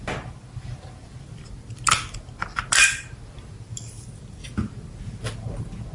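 A few sharp clicks and taps of small plastic containers being handled and set down on a table, the two loudest close together near the middle.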